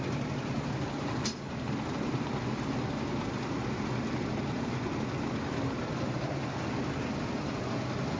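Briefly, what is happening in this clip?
A combine harvester's engine running steadily at working revs, a continuous heavy mechanical drone.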